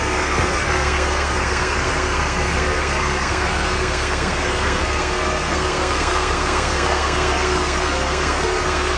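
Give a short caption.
Steady low rumble and hum of a bus station, from idling coaches and machinery, with a constant mid-pitched hum and indistinct voices in the background.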